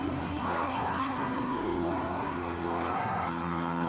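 Small propeller airplane flying past, its engine droning steadily with a slight shift in pitch.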